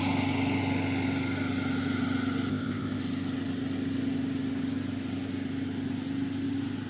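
Low, steady engine hum of a distant motor vehicle, fading a little near the end, with a few faint short high rising chirps over it.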